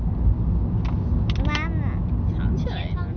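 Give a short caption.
Passenger car cabin noise while driving: a steady low rumble of road and engine noise.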